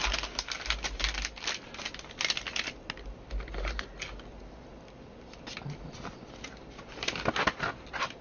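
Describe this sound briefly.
Crinkling and rustling of MRE foil-laminate pouches and a cardboard ration carton as they are handled, with many sharp crackles.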